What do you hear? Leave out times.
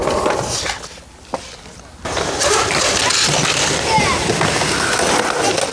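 Skateboard wheels rolling over rough concrete, with repeated clacks and knocks as the board hits and scrapes concrete edges.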